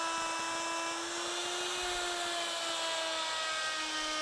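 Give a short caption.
Electric plunge router running at full speed while its bit cuts a shallow 2 mm decorative groove along a wooden board. The steady motor whine dips slightly in pitch a few times as the cut loads the motor.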